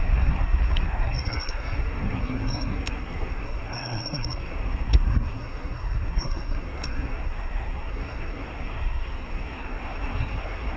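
Distant twin turbofan engines of a KLM Embraer E-Jet airliner running at taxi power as it rolls along the taxiway: a steady rushing rumble, with wind buffeting the microphone.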